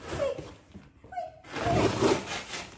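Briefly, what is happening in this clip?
Large cardboard box being pulled open by hand: cardboard flaps and packing tape rustling and scraping, in a few louder stretches.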